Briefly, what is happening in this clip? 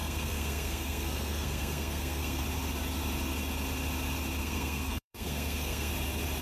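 Diesel locomotive of a stationary passenger train idling with a steady low drone, heard through an open carriage door.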